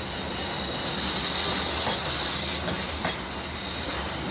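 Passenger coaches of the Pasundan train rolling past on the adjacent track: a steady rumble of wheels on rail with a high squealing hiss from the wheels, and a couple of sharp clacks over rail joints.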